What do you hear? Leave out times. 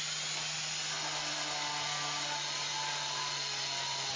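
Electric angle grinder with an abrasive disc grinding rust off a steel plate. The motor runs steadily under load over a harsh grinding hiss, and its pitch sags briefly a few times as the disc is pressed harder into the metal.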